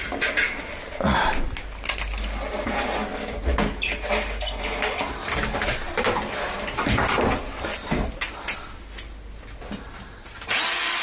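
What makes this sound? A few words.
cordless drill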